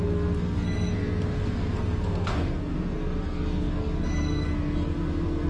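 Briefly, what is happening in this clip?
Scania K230UB city bus under way, its DC9 diesel running under a steady drone while the ZF Ecomat 6HP504C automatic gearbox gives a high-pitched whine that climbs as the bus gathers speed.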